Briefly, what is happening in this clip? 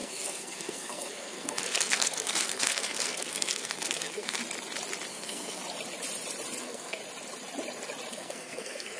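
Shallow stream trickling steadily over stones.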